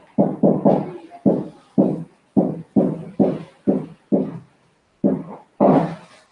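Marker pen writing on a whiteboard: a quick run of short tapping strokes against the board, two to three a second, the loudest about six seconds in.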